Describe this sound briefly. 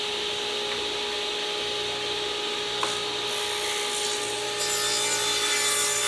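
Table saw running steadily while pine 1x4 boards are pushed through on a crosscut sled for 30-degree bevel cuts.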